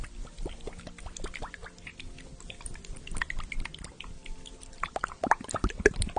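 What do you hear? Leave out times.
Close-miked ASMR hand sounds: fingers working something wet and sticky, a dense run of small wet clicks and crackles that grows thicker and louder.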